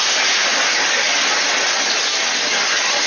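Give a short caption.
Flow CNC waterjet cutter's high-pressure water jet hissing steadily as it cuts through an aluminium sheet.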